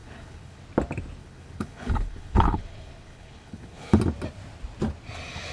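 Scattered knocks, clunks and rubbing as hands work among plastic water hoses and fittings in a cramped compartment, with a short rough rustle near the end.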